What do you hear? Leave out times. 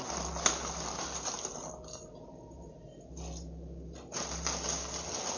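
Plastic packet of dried noodles crinkling and rustling as bundles of noodles are pulled out by hand, with irregular small crackles.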